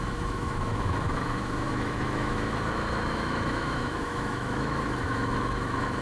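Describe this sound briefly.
Motorcycle engine running steadily while riding, its level and pitch holding even.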